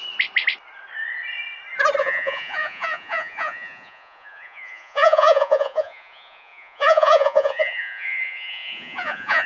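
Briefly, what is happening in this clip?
Turkeys gobbling.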